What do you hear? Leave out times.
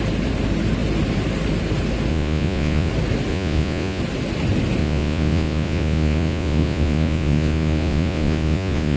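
Steady low rumble and hiss heard inside a van's cab while it drives on a rain-soaked road: tyres on wet asphalt and engine, with rain on the windscreen.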